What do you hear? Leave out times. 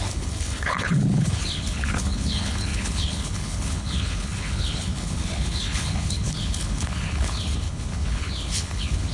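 Miniature schnauzer puppies and dogs at play, giving a few short yips and growls.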